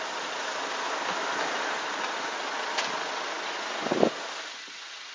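Virgin class 390 Pendolino electric train rushing past at the level crossing, a steady roar of wheel and air noise that cuts away sharply about four and a half seconds in as the train clears. There is a sharp click about three seconds in and a brief loud thump just before the noise drops.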